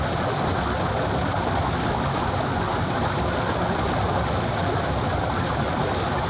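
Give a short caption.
A small trickle of water splashing steadily from under a boulder into a shallow rock pool.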